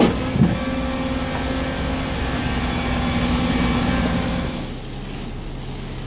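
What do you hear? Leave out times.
Steady engine and hydraulic hum of a fire-service aerial platform truck.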